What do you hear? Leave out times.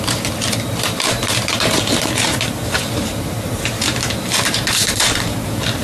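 Foil wrappers of Topps Archives baseball card packs crinkling and tearing as packs are ripped open and the cards are pulled out.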